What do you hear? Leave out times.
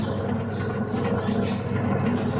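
Liquid pouch packing machine running with a steady mechanical hum.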